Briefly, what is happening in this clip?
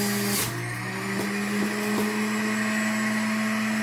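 Power XL self-cleaning centrifugal juicer's motor running with a steady hum.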